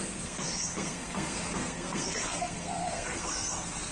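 Birds calling: a short, high chirp repeated about every second and a half, with a few lower notes in between and some faint clicks.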